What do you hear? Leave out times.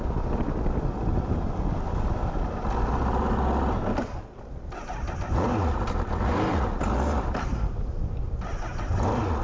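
A 2012 Honda CBR1000RR Fireblade's inline four-cylinder engine running as the motorcycle is ridden at street speed.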